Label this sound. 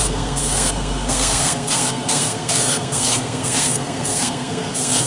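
airbrush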